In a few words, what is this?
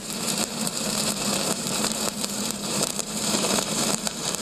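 hiss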